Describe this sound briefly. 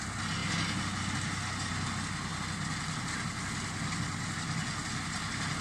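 Crane-fed wood chipper's engine running steadily at a distance.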